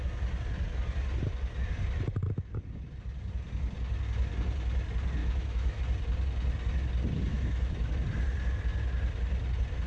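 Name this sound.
boat engine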